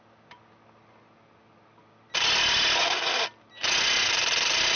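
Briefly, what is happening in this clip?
A Ryobi 18V impact driver hammers a socket onto a boat propeller nut.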